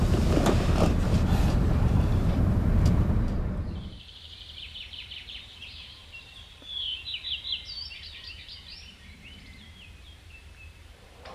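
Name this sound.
car, birds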